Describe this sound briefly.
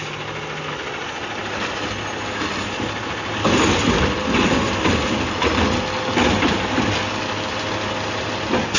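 Automated side-loader garbage truck working: the diesel engine runs steadily while the hydraulic arm grabs and lifts a yard-waste cart, with clanks and a thin hydraulic whine.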